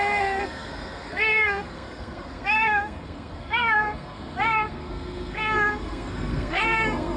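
Orange tabby cat meowing over and over while rubbing around a person's legs: about eight short meows roughly a second apart, each rising and then falling in pitch, the first one drawn out longer.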